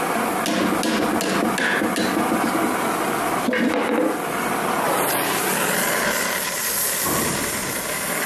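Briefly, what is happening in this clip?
Hand hammer striking a small piece of hot steel held in tongs on the anvil horn, in runs of quick taps with pauses between them. A steady hiss runs underneath.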